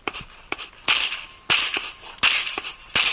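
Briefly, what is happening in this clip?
Rapid pistol fire from a 1911-style handgun loaded with minor power factor ammunition: about thirty sharp shots, mostly in quick pairs, with short pauses between groups.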